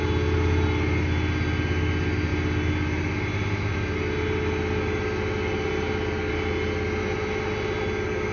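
Cummins diesel engine of a Versatile 365 front-wheel-assist tractor running steadily under way, heard from inside the cab as a steady low drone. It eases off slightly about two and a half to three and a half seconds in.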